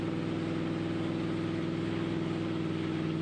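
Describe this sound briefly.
Tow boat's engine running steadily at speed, a constant even-pitched drone.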